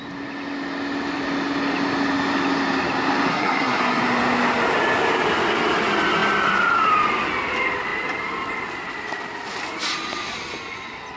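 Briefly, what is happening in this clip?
Garbage truck working with engine and hydraulics running and a whine that slides in pitch.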